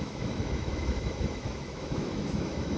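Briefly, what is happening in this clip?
NS ICMm (Koploper) electric multiple unit rolling slowly into the station platform, a steady low rumble with faint steady electrical tones above it.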